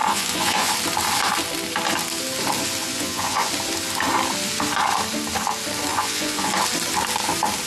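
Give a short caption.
Roasting chestnuts stirred in a frying pan with a metal utensil: the nuts knock and clatter against the pan and each other over a steady sizzling hiss.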